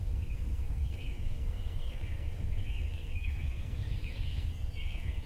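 Songbirds singing in the background, a string of short chirps and quick sweeping whistles, over a steady low rumble.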